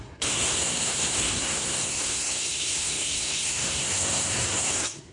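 Stovetop pressure cooker letting off steam through its weighted vent in one loud, steady hiss of about five seconds that starts and stops abruptly. This is the cooker's whistle, the sign that it has reached full pressure with the dal cooking inside.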